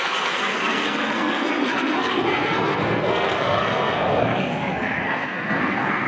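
Loud jet roar of an F/A-18E/F Super Hornet's twin GE F414 turbofans as the jet makes a low pass and flies off, with a shifting, sweeping whoosh running through the noise.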